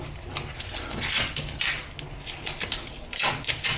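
Paper masking tape being pulled off the roll and torn, several short sharp rips, the loudest about one and a half seconds in and again near the end.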